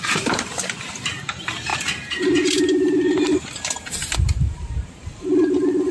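A low, steady buzz sounds twice, each lasting a little over a second and about two seconds apart. Light handling clicks come before it and a soft thump falls between the two buzzes.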